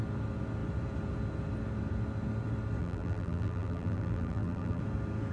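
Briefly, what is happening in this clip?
Steady cabin noise of a Bombardier CRJ-200 in its climb after takeoff: the drone of the jet's engines.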